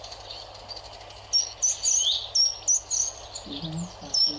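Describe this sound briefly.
Small songbirds chirping and singing in phrases of rapid, high-pitched trills, several overlapping.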